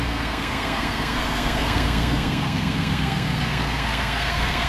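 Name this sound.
car engine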